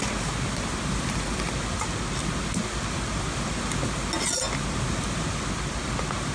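Split firewood sticks knocking against each other as they are picked up and set down: a few light wooden clacks spread out, with a short cluster about four and a half seconds in, over a steady background hiss.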